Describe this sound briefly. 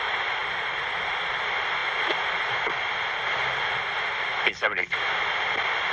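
Sony AM radio used as a spirit box, giving a steady static hiss.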